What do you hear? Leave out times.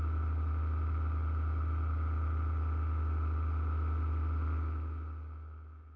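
Engine and propeller of a small powered aircraft running steadily in flight, a deep hum with a higher steady tone over rushing air.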